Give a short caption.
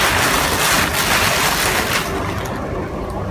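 Plastic bag rustling and crinkling in several bursts as a hand digs into a bag of bonsai soil.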